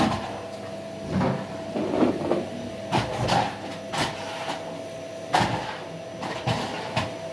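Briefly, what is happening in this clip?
Repeated knocks and clatter of a canister vacuum cleaner's wand and hose and of household things being bumped and moved, over a steady background hum.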